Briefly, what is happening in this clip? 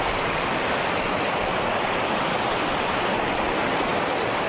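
Mountain brook splashing and rushing steadily, which the hiker takes to be the young Inn near its source.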